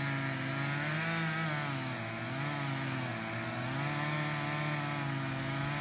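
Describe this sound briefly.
Chainsaw cutting at the base of a standing tree trunk, its engine pitch rising and dipping again and again as the bar bites into the wood.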